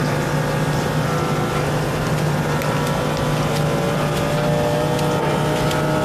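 Small electric air pump in a HEYAXA upper-arm blood pressure monitor running steadily, inflating the arm cuff as the pressure builds at the start of a measurement. A steady hum with a few faint ticks, some of its tones creeping slowly upward.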